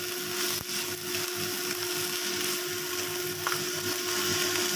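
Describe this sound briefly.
Steady sizzle of black fungus, garlic and flowering chives stir-frying in a wok, under a constant motor-like hum, with the odd scrape of the spatula.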